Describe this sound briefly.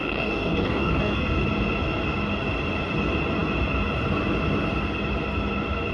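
Shinbundang Line six-car electric subway train pulling into an underground station behind platform screen doors. A steady rumble of wheels on rail runs under several steady high whining tones.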